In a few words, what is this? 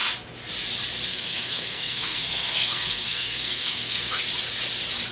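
faucet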